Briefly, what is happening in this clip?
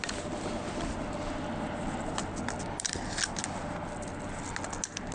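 Footsteps crunching through cold, deep snow. The crunches come as scattered sharp strokes in small clusters.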